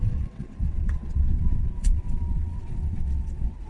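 Airliner cabin noise just after touchdown, with the spoilers deployed: a heavy, uneven rumble from rolling down the runway, over which a faint whine slowly falls in pitch. Two short sharp clicks come about one and two seconds in.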